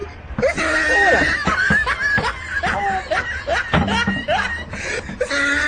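A person laughing: a run of short snickers and chuckles.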